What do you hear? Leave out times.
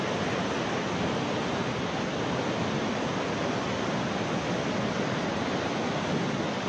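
The Mistaya River's white water rushing through the narrow rock gorge of Mistaya Canyon, a loud, steady, unbroken rush.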